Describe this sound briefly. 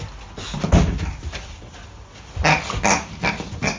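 American Akita puppy playing with and chewing a pink toy pig.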